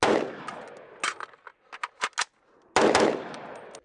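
Sig Sauer Rattler short-barrelled rifle firing three spaced single shots, each a sharp crack with a long ringing tail, with fainter sharp cracks between them.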